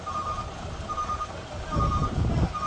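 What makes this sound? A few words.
reversing alarm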